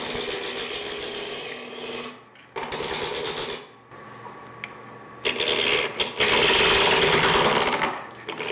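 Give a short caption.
Spindle roughing gouge cutting a spinning walnut block on a wood lathe, rounding the square blank into a cylinder.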